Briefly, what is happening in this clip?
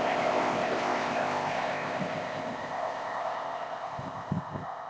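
LNER Class 800 'Azuma' train passing non-stop at speed, a loud rush of wheels on rail.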